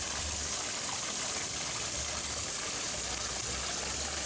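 Fountain water spilling over the rim of a basin and splashing into the pool below, a steady rushing splash.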